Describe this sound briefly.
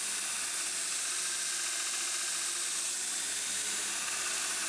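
Belt grinder rough grinding a steel knife guard against its abrasive belt.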